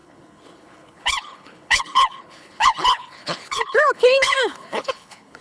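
Dogs barking and yipping in about ten short, high calls, starting about a second in.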